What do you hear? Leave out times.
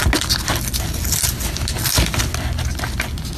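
Blue painter's tape being peeled and pulled off a mask's faux-leather straps: irregular ripping and crinkling with a few sharp snaps.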